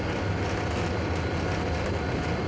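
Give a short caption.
Boeing 777-200LR takeoff roll heard from the flight deck: steady, deep rumble of the GE90 engines at takeoff thrust and the landing gear rolling down the runway, with irregular thumps from the wheels.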